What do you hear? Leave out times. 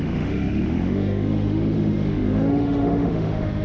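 ATV engine running steadily.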